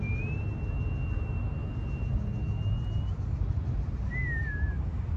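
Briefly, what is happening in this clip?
A person whistling.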